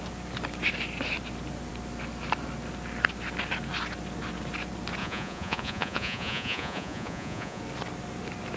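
Paper tape and a cardboard cutout rustling and crinkling as hands press and smooth the tape along the edge of a folded cardboard puppet hand, with scattered small clicks and taps.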